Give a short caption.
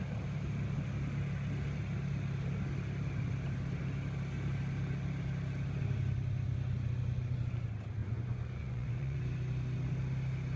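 ATV engine running steadily as the machine rides down a dirt trail.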